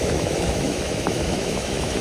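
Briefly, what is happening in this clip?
Steady rain falling on wet rock and stones.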